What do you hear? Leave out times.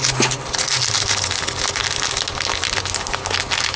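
Thin plastic packaging crinkling and rustling as it is handled, with scattered small clicks and crackles throughout.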